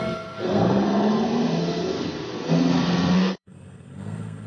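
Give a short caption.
Mitsubishi Canter dump truck's diesel engine revving under load in mud, its pitch rising and falling.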